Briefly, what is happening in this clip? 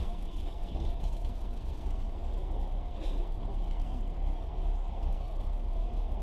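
Volvo B9TL double-decker bus under way, its six-cylinder Volvo D9B diesel engine and road noise making a steady low rumble.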